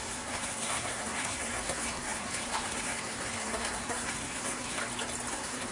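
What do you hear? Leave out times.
Water spraying into the drum of a Brastemp Vantage top-load washing machine during its fill, before the wash starts.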